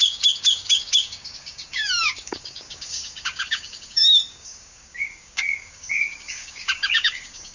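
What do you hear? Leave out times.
A caged songbird calling.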